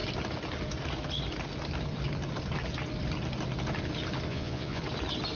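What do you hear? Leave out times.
Birds making short, scattered chirps over light dripping and patter of easing rain.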